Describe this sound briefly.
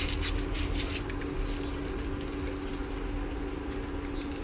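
Tabby kittens suckling at their mother cat: soft, irregular clicking and rustling over a steady low hum.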